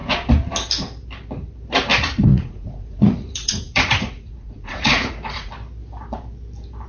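A German shepherd moving around a plastic perch platform during clicker training: an irregular run of paw steps, knocks and taps, with the dog's sniffing at the floor for treats and sharp clicks of a training clicker among them.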